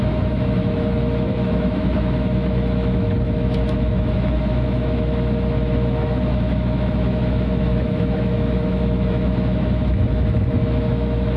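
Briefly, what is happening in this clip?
Cabin noise of an Embraer 175 taxiing, its GE CF34 turbofans idling with a steady rumble and a steady tone.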